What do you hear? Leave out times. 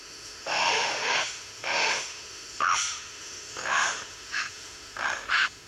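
Great blue heron calling.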